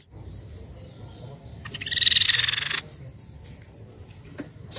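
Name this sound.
babbler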